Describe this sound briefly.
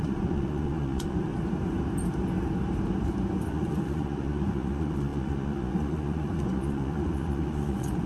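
Steady cabin noise inside a Boeing 737-800 taxiing after landing: a low rumble from its CFM56 engines at idle with a steady hum. A few faint ticks sound through it.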